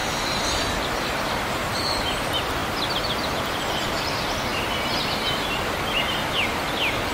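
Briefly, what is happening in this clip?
Forest ambience.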